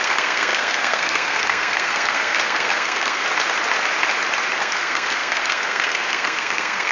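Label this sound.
crowd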